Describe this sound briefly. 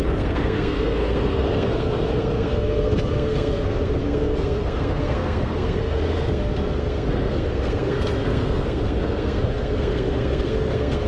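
Suzuki V-Strom 650 XT's 645 cc V-twin engine running steadily at trail-riding pace, with heavy wind rumble from riding.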